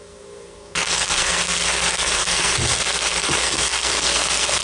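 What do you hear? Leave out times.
Four slices of meat sizzling in a frying pan on a gas hob.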